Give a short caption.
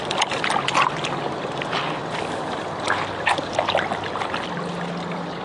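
Clothes being kneaded and scrubbed by hand in a small collapsible bucket of soapy water.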